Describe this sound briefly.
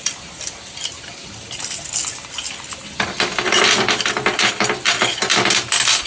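Steel chain links, carabiners and snap hooks of a Whip Bat swing trainer clinking and jingling as they are clipped together by hand.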